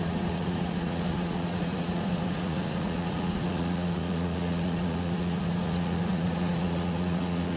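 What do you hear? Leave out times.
Light single-engine airplane's piston engine and propeller running steadily in flight, heard from inside the cockpit: a constant low hum under an even rush of noise, with no change in power.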